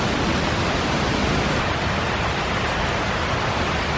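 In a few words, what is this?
waterfall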